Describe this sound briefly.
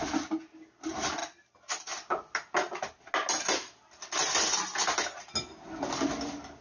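Metal cutlery clattering and clinking in a kitchen drawer as a spoon is rummaged out.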